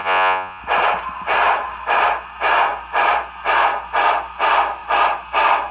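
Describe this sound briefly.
SoundTraxx Tsunami sound decoder in an HO-scale B&O EM-1 2-8-8-4 Yellowstone model locomotive playing steam exhaust chuffs through its small speaker.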